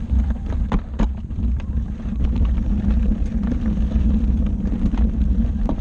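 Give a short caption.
Steady low rumble from a Gotway ACM electric unicycle riding over a rocky dirt trail, with a few sharp clicks and knocks as the tyre passes over stones.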